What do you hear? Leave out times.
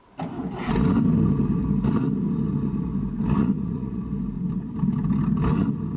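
1962 Buick LeSabre's 401 nailhead V-8 running and revved through its exhaust.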